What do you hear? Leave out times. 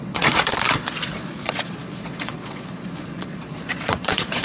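Oracle cards being handled.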